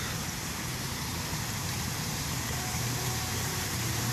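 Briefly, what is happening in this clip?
Water pouring over a decorative waterfall: a steady, even hiss.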